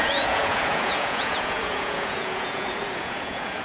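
Ballpark crowd applauding, the noise dying away, with a high whistle in the first second that glides up and holds, then a short second one.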